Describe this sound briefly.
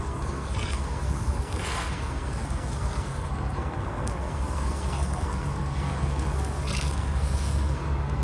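Small sea waves washing onto a pebble beach. Each wash is a brief hiss, repeated several times.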